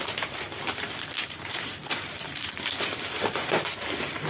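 Bubble-wrap plastic packaging crinkling and crackling as it is handled and opened, with scattered sharp clicks and one louder click about three and a half seconds in.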